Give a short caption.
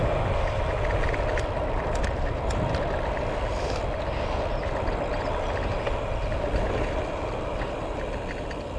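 Wind rushing over a handlebar-mounted action camera's microphone while a road bike rolls along tarmac at speed, its tyres running on the road surface. It makes a steady rumble throughout.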